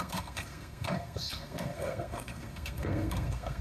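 Light, irregular clicking from an old Singer sewing machine converted for al aire embroidery, its mechanism turned slowly by hand.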